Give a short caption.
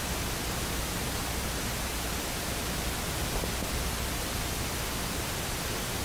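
Steady, even background hiss of room tone.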